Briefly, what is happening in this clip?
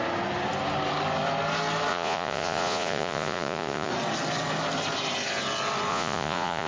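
A pack of vintage modified race cars racing together, several engines at once, their pitch climbing and falling over and over as the cars accelerate and lift through the laps.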